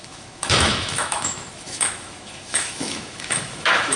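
A table tennis rally in a large hall: a heavy thud on the floor as the serve is struck, about a second in, then the sharp clicks of the ball off bats and table at an irregular pace until the point ends.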